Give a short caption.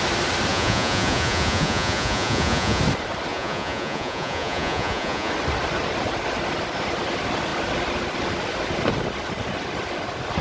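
Heavy rain falling steadily, an even hiss.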